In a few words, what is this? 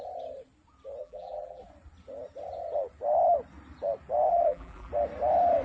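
dove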